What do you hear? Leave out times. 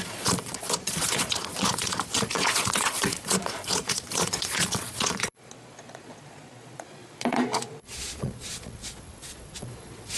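Hands pressing, poking and squeezing slime, with dense crackling and popping.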